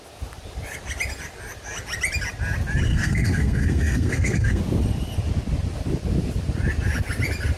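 Birds chirping, a string of short calls in the first half, over a low rumble of wind on the microphone.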